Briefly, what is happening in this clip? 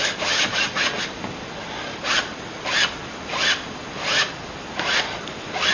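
Paintbrush scrubbing oil paint onto canvas: a dry, rasping rub in quick, repeated back-and-forth strokes.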